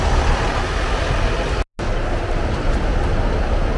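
Outdoor traffic ambience: a steady low rumble of road noise, with a brief dropout about two seconds in.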